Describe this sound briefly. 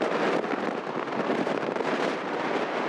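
Nor'easter surf breaking heavily on the beach under strong wind: a dense, steady rush of water and wind, full of short crackles from gusts buffeting the microphone.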